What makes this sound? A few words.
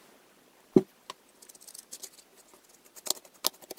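paper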